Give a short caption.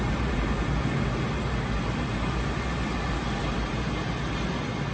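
Steady, loud rush of a heavy waterfall with a deep rumble underneath, the soundtrack of a projected video artwork of cascading water heard in a large dark hall.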